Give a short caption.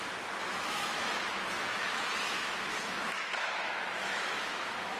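Steady rushing noise of an indoor ice hockey rink during play, with skate blades scraping the ice and a few faint clicks of sticks or puck.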